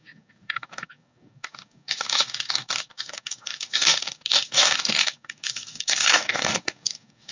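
Foil wrapper of a football trading-card pack crinkling and tearing as it is opened by hand: a few faint clicks, then several seconds of dense, irregular crackling.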